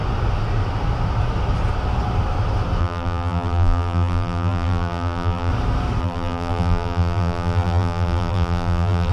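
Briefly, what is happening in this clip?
Steady low drone of a Peterbilt truck's diesel engine heard inside the cab as the truck rolls slowly through the field.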